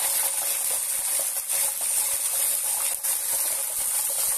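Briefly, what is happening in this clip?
Hot oil poured over a pork knuckle's oven-dried skin, sizzling and crackling steadily with many fine pops as the skin blisters into pururuca crackling.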